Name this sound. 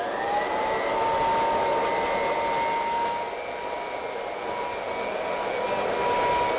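vacuum cleaner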